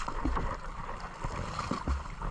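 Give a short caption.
Sea water splashing and lapping around a camera held at the water's surface: a quick run of small splashes and plops over a low rumble.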